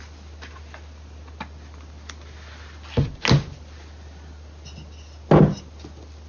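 Light clicks of handling, then two soft knocks a little past halfway as the plastic glue bottle is set down, and one louder thump near the end as the terracotta clay pot is set down on the hardboard work surface.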